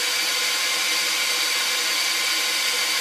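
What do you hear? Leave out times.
A few clicks and knocks.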